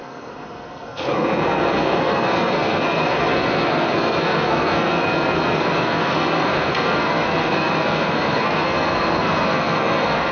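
CNC wood router with a carousel automatic tool changer running: a loud, steady machine noise with a few steady whining tones. It starts suddenly about half a second in, with a single sharp click near the middle.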